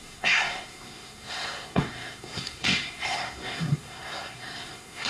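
A woman breathing hard through a dumbbell exercise set, with three sharp knocks about two, three and five seconds in.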